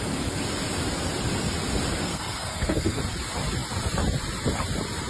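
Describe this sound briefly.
Old Courtallam waterfall in heavy flood: a steady rushing of water pouring down the rock face into the bathing pool, with uneven low rumbling surges.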